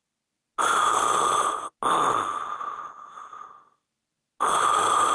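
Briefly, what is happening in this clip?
Staged snoring of a sleeping man: four slow breaths, each a sharp in-breath straight into a longer out-breath that fades away.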